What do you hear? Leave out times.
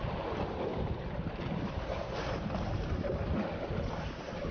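Wind buffeting the microphone, a steady low rumble over the wash of waves against the rocks.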